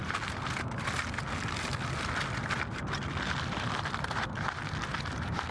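Aluminium foil crinkling as it is folded and crimped by hand around a salmon fillet, with a few sharp crackles, over a steady low rumble.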